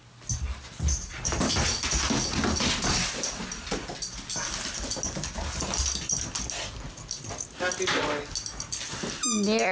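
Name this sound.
dog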